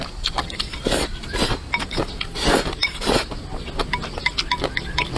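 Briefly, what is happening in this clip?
A person slurping and chewing noodles, with a run of sharp smacks and slurps.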